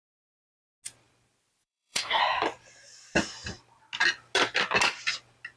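Eating noises with mangrove clam shells and dishes: a sharp click about one and a half seconds in with a short noisy burst after it, then a run of quick clicks and knocks in the second half.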